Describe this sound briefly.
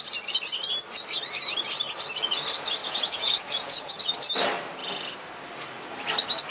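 Red siskin × canary hybrid singing: long phrases of rapid, twittering high notes, broken by a few short pauses.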